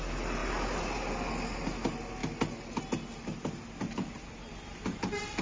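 Street traffic noise swells and fades as a vehicle passes, then a run of sharp, irregular metallic clicks and knocks, with a short ringing clink near the end.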